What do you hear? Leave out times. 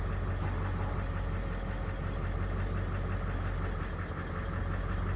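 Vehicle engine idling steadily, a constant low hum.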